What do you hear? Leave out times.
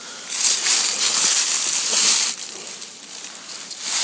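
Footsteps in dry fallen leaves.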